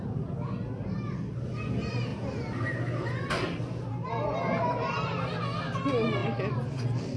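Children's voices chattering and calling out in a busy hall, over a steady low hum, with one sharp click about halfway through.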